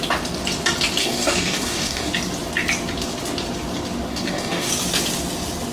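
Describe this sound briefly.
Breaded channel catfish pieces sizzling as they fry in hot oil in a skillet, with frequent light clicks of metal tongs against the pan as pieces are lifted out.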